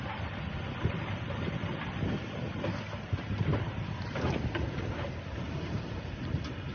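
Heavy diesel earthmoving machinery working: a loud, dense rumble that runs unevenly, with louder spurts about halfway through.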